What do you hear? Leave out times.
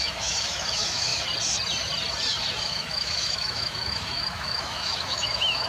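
Field insects, cricket-like, chirping in a steady, evenly pulsed high trill.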